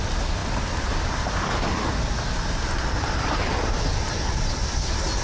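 Wind rushing over the camera microphone and tyre noise as a bicycle descends at about 27 mph: a steady rush with a heavy low rumble, swelling a little around the middle.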